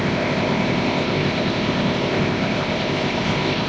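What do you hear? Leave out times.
Rice crispy extrusion production line running: a loud, steady machine drone with several constant whining tones in it.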